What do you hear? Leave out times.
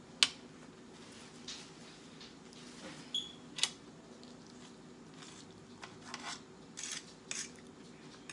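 Metal fork clinking and scraping against a metal serving platter while spaghetti is eaten from it: scattered sharp clicks.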